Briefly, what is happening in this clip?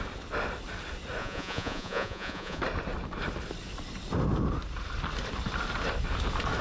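Enduro mountain bike descending a dirt singletrack at speed: continuous tyre and rolling noise with many small rattles and knocks from the bike over bumps.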